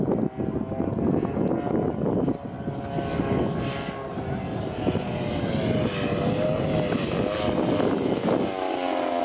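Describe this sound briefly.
Gas-engined RC Spitfire warbird, a 3W 85 petrol engine swinging a three-blade propeller, flying overhead with a continuous engine drone.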